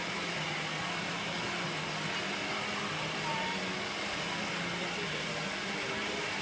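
Cotton candy machine running, its motor and spinning head giving a steady hum.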